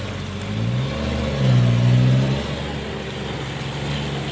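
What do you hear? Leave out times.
Kubota DC-105 combine harvester's diesel engine and a truck's engine running together.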